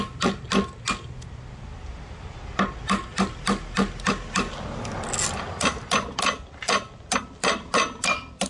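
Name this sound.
hammer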